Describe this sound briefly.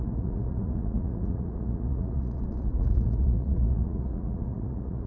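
Car driving on an asphalt road: a steady low rumble of engine and tyres, with a few short knocks.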